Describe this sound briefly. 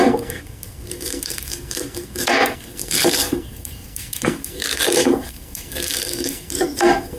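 Kitchen knife chopping onion and white radish on a wooden cutting board.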